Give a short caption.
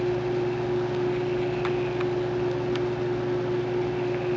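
Aqua Medic peristaltic dosing pump running: a steady motor whine and hum.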